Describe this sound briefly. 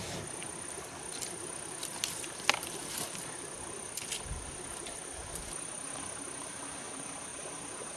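A steady, high-pitched insect trill over a soft hiss, with scattered sharp clicks and crackles.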